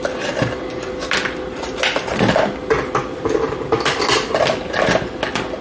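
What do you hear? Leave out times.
Handling noise.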